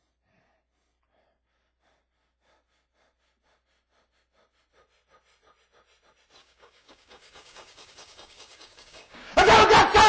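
A man breathing heavily through gritted teeth, building into quick panting breaths that grow steadily louder over the last few seconds as he works himself up. Just before the end it breaks into a loud shout.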